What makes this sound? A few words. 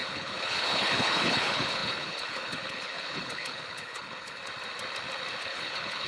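cooling fan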